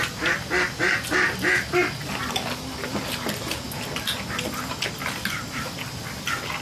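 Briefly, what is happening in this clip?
Spoons and porcelain plates and bowls clinking and scraping as people eat at a table, with sharp clinks scattered through.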